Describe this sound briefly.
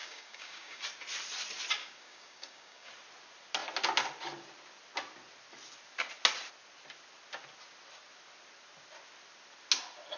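Plastic clicks, knocks and brief rustles of a wooden-cased record player being handled: the clear dust lid lifted and lowered and a vinyl record laid on the platter.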